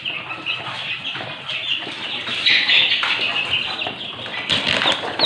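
Chicks peeping, a run of short high cheeps with some falling whistled notes, and a few sharp knocks from handling the cardboard box about three-quarters of the way through.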